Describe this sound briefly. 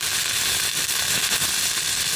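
Marinated chicken legs sizzling on a flat stone heated over an open wood fire: a steady high hiss.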